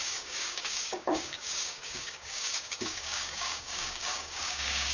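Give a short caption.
Knife slicing a cucumber on a wooden cutting board.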